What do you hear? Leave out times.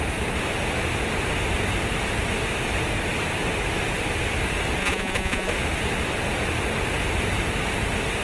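Fountain water pouring heavily from concrete spouts and crashing into a pool: a steady, unbroken rushing and splashing.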